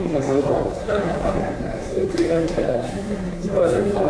tokyo, shugoarts gallery, opening
opening crowd at loft based gallery shugoarts - here at an exhibition of artist Jun Yang
international city scapes - social ambiences and topographic field recordings